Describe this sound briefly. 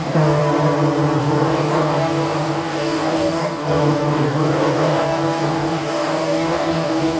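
Quadcopter drone buzzing, a steady whine of several pitches together.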